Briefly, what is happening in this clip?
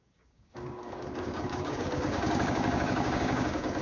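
Electric sewing machine stitching a seam through quilting fabric.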